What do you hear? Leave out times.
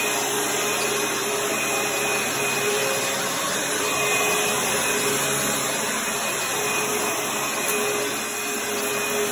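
Dirt Devil Breeze upright vacuum cleaner running steadily: a continuous motor whine and airflow noise as it is pushed back and forth over carpet and bare wood floor, with the lower hum shifting slightly now and then.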